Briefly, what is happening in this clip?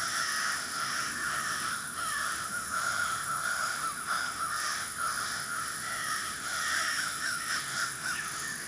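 A large flock of crows cawing constantly, many calls overlapping into a loud, unbroken racket.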